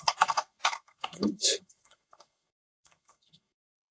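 Computer keyboard typing: a quick run of keystrokes in the first two seconds, then a few fainter keystrokes about three seconds in.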